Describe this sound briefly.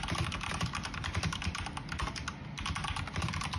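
Fast typing on a Corsair K70 Rapidfire mechanical keyboard with linear Cherry MX Speed Silver switches.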